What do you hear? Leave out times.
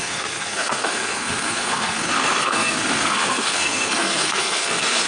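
Small coal-fired 0-6-2 steam tank locomotive running slowly, with a steady hiss of steam and scattered clicks and clanks from its wheels and motion on the track.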